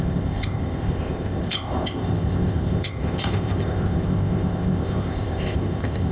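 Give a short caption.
A few sharp metal clinks of a wrench working a bolt on a forklift engine, over a steady low hum.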